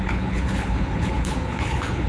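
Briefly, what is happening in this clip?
A steady low hum with faint rustling and scattered small clicks.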